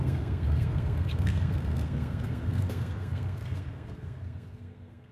crossing the street with GPS phone, Aporee workshop
radio aporee sound tracks workshop GPS positioning walk part 4